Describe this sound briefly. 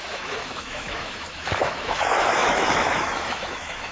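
Labrador puppies splashing as they wade and paddle into shallow pond water.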